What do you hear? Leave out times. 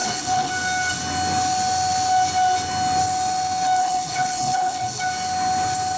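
High-speed CNC milling machine's spindle with a small end mill cutting an aluminium sheet: a steady high-pitched whine with overtones, over a hiss of cutting.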